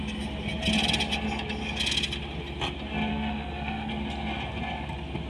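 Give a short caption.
SANY 220 crawler excavator's diesel engine running under load while its steel bucket digs and scrapes into rocky ground, with repeated clattering knocks of stone against the bucket.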